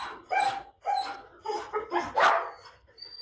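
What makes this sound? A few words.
dog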